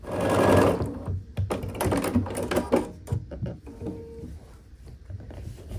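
Bernina B 770 QE Plus sewing machine stitching a seam in a short run of about a second, followed by a series of irregular clicks and handling sounds that die down toward the end.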